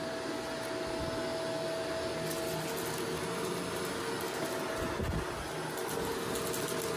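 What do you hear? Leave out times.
Shark DuoClean upright vacuum running steadily with its brushroll, sucking confetti and glitter off a rug: a constant motor hum with a steady tone, with bursts of crackling and rattling as debris goes up the nozzle, and a few sharp thumps.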